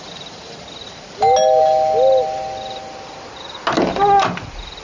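Two-tone doorbell chime, a single ding-dong about one and a half seconds in, ringing out for about two seconds. Two short sharp sounds follow about a second later.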